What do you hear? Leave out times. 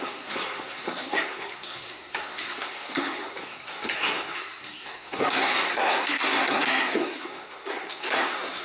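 A detection dog sniffing at a row of scent cans in clusters of quick noisy bursts, with scattered clicks and knocks between them.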